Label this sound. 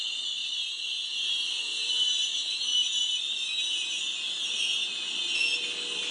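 passenger train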